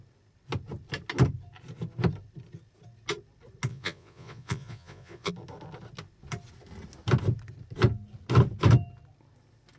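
Plastic lid and tray of a Scania S-series dashboard storage compartment being handled: a run of sharp clicks and knocks as it is pushed shut, latched and opened, loudest near the end.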